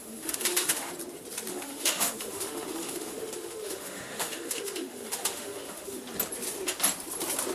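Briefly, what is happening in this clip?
Domestic pigeons cooing continuously in a low, rolling murmur, with sharp clicks now and then.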